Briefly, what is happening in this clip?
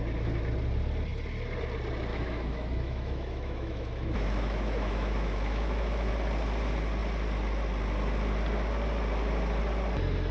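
A motor vehicle's engine running steadily with a low rumble.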